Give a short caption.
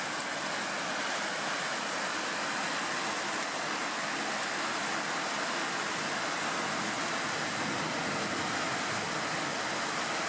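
Hail mixed with rain pelting down: a steady, dense hiss of many small impacts.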